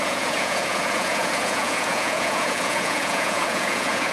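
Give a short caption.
Kubota DC108X combine harvester's diesel engine and threshing machinery running steadily under load as it cuts rice, growing steadily louder as it approaches.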